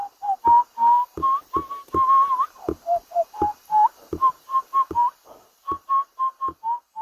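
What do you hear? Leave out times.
A person whistling a tune in short notes, some sliding upward, over a beat of regular low thumps.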